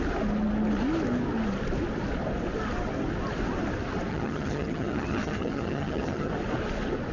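Bare feet wading and splashing through shallow floodwater over paving stones, over a steady wash of water noise and faint voices of a crowd.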